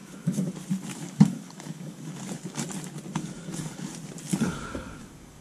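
Irregular knocks, taps and scraping, roughly two a second, from hand work with a small hand saw against an insulated pipe overhead.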